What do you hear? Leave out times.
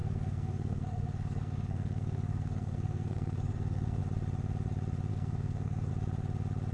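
Triumph Bonneville T120's 1200 cc parallel-twin engine running at steady, unchanging revs, its exhaust note held level with no revving or gear changes.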